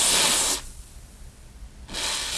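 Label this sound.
aerosol spray can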